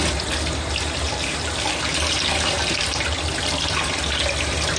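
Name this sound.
water tap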